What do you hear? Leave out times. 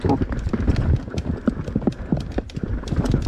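Mountain bike riding rough singletrack: a steady low rumble from the tyres and wind, with the bike rattling and knocking irregularly over roots and rocks.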